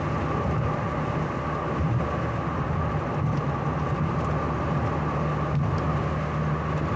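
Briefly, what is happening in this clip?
Inside the cabin of a 1985 Cadillac Cimarron at cruising speed: a steady low drone of engine and tyres.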